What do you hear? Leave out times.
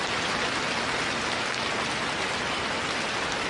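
Steady rain falling, an even hiss with a few sharper single drop ticks scattered through it.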